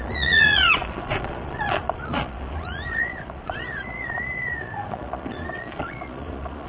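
Newborn Norwegian Forest kittens mewing: a string of short, high-pitched cries, the first falling in pitch and the later ones rising and falling, with a few sharp clicks in between.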